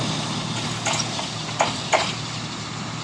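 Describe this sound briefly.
Tatra T4D tram running.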